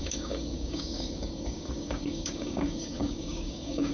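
Someone chewing juicy watermelon: scattered soft wet mouth clicks and smacks, with a few louder ones in the second half.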